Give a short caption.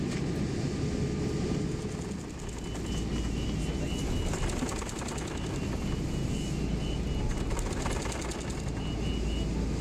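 Cabin noise of a Boeing 777-212ER climbing out after takeoff: a steady, loud roar of engines and airflow.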